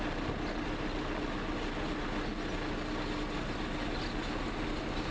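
Vehicle engine idling steadily: a constant hum over even noise, unchanging in level.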